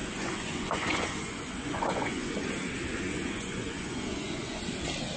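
Water rushing through a weir's sluice gates, a steady low rumble, with two brief sharper sounds about a half and two seconds in.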